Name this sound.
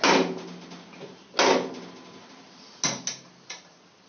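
lathe chuck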